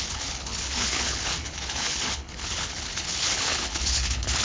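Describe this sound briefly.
Aluminium foil crinkling and rustling as it is pulled off the roll, torn and wrapped around wooden sticks.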